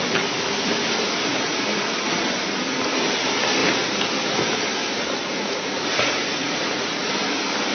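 A steady rushing hiss of noise with a few faint crackles, even in level throughout.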